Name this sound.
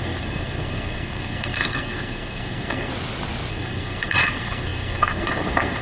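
oil filter cover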